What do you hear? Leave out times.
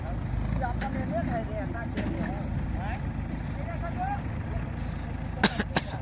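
Diesel engine of a JCB backhoe loader running steadily with a low rumble. Voices can be heard in the background, and a few brief louder bursts stand out.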